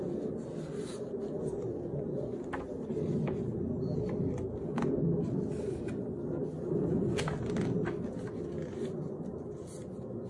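Pages of a hardcover picture book being handled and turned by hand, with paper rustles and a few sharp clicks, over a steady low hum.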